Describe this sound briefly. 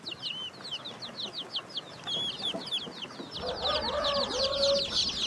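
Domestic chicks peeping.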